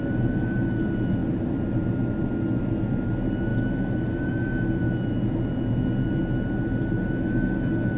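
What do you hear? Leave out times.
Boeing 767-300ER jet engines heard from inside the cabin during the climb: a steady rumble of engine and airflow noise with a high fan whine that creeps slowly upward in pitch.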